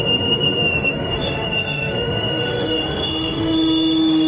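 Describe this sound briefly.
Train wheels running on the rails with a high, slightly wavering flange squeal over a steady rumble.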